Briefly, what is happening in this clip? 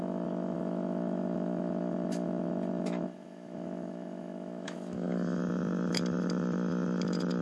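A steady electrical buzz from the tube radio under FM IF alignment, with a low fundamental and many overtones.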